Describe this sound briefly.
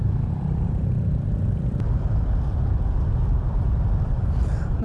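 Riding a motor scooter in dense motorcycle traffic: loud, steady wind rumble on the action camera's microphone over road and engine noise.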